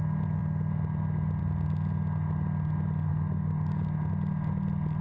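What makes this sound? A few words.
aircraft engine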